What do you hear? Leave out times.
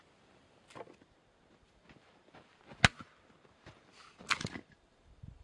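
Small hatchet chopping firewood on a stump block.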